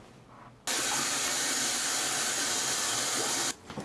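Bathroom tap running steadily into a sink, a loud even rush of water that cuts in abruptly about a second in and cuts off just as abruptly near the end.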